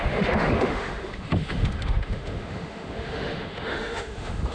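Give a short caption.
Kayak paddle strokes splashing water, under heavy wind buffeting on a deck-mounted action camera's microphone.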